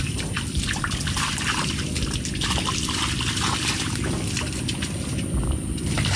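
Shallow muddy rainwater splashing and sloshing in small irregular bursts as bare feet wade through a puddle.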